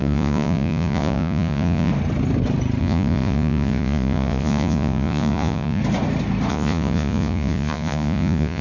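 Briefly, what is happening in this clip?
A small vehicle engine running while driving along a rough dirt trail, its pitch rising and falling with the throttle, with knocks and rattles from the bumps.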